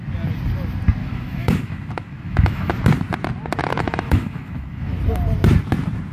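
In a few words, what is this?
fireworks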